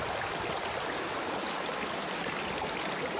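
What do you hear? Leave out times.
Shallow rocky mountain stream flowing, a steady rush of water.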